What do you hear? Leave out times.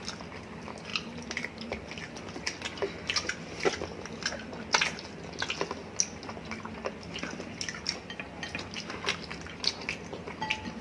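Close-up eating sounds of spit-roasted chicken being eaten by hand: steady chewing and lip-smacking with many short smacks and clicks, and meat being pulled apart, with occasional clinks of glass bowls.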